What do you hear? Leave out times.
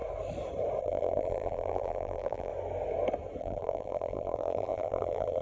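Skateboard wheels rolling on concrete with a steady grinding rumble. There are a few sharp clicks as the wheels cross the joints between the slabs.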